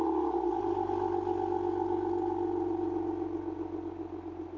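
Maserati Quattroporte engine idling steadily through its stock sport exhaust with the exhaust valves closed, growing slightly quieter over the few seconds.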